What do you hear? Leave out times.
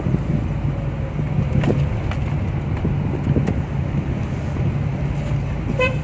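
Car cabin noise while driving slowly: a steady low engine and tyre rumble with a few faint knocks.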